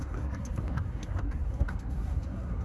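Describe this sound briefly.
A dog licking and lapping at a frozen custard treat, a run of small irregular wet clicks and smacks, over a steady low rumble from the car.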